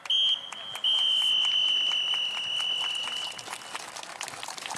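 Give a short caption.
A referee-style whistle blown at football training.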